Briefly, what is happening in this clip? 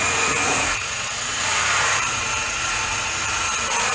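Corded electric rotary polisher running with a buffing pad on a freshly spray-painted steel car fender, buffing out the sanded paint. The motor gives a steady whine that wavers slightly in pitch.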